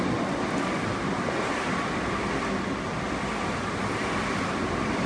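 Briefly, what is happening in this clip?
Korail Line 1 resistance-controlled electric commuter train running past a station platform.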